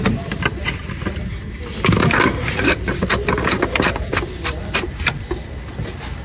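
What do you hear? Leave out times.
Scattered clicks and knocks of metal hand tools on car parts, irregular rather than rhythmic.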